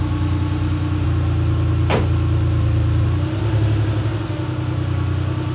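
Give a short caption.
Air-cooled 3.2-litre flat-six of a Porsche 911, with a freshly rebuilt top end, idling steadily after a cold start.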